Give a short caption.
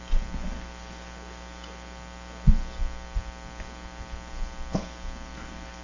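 Steady electrical mains hum, with a few low thumps and knocks as someone settles in at a pulpit microphone.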